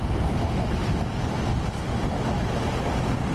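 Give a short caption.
Steady wind noise on the microphone mixed with the rumble of car traffic on the bridge roadway below.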